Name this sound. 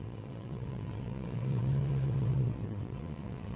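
bus engine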